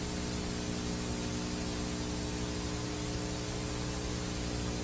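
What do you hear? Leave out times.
Steady hiss of a VHS tape playing back a blank stretch, with a low electrical hum and its overtones running underneath.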